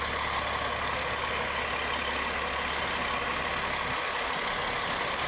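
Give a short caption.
Heavy semi truck's diesel engine running at low speed as the loaded rig creeps forward.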